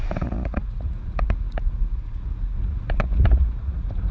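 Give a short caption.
Low wind rumble on a camera strapped to a dog's back, with scattered sharp clicks and rustles as a leash and the metal hardware of a nylon collar are handled and clipped together.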